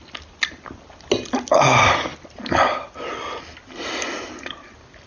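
A man breathing hard through his mouth against the burn of extra-spicy ramen noodles. There is one loud huffing exhale about two seconds in, then two softer breaths, with small clicks of chewing and cutlery between them.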